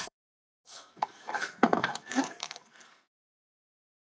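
A cloth wiped and scrubbed across a hardened steel block, brushing away the fragments of a shattered steel bearing ball, with scraping and several sharp clinks. A short burst at the start, then a stretch of rubbing and clinks that stops a little after three seconds in.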